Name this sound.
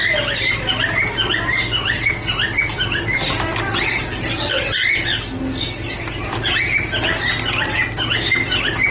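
cockatiel chick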